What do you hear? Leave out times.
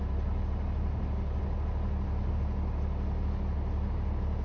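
Farm tractor engine running steadily with a low drone while it pulls a hay wagon.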